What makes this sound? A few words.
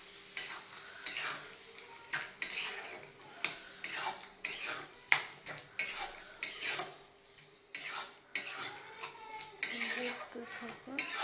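spatula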